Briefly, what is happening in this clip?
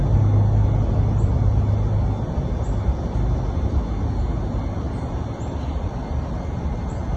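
Low rumble of a distant engine, slowly fading away, with faint short high chirps now and then.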